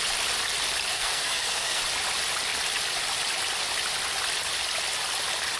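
Small waterfall cascading over rocks: a steady, even rush of falling water.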